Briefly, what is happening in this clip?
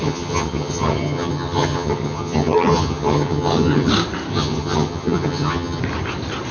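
A Labrador and a beagle play-fighting, with scattered short dog vocalisations.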